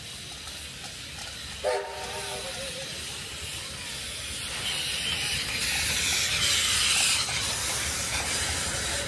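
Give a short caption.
Steam locomotive 3001 standing in steam.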